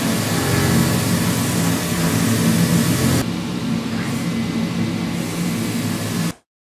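Ball-nose milling cutter machining a 42CrMo4 chromoly steel block: a steady hiss of cutting over a low spindle hum. It drops in level and gets less bright about three and a half seconds in, then cuts off abruptly near the end.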